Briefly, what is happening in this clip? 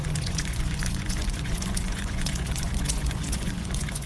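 Steady rain pattering and dripping, with many small sharp drop impacts.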